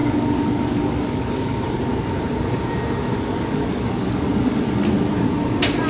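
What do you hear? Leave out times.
Steady mechanical hum inside a railway passenger coach standing at the platform, with a faint steady whine running through it and distant voices talking.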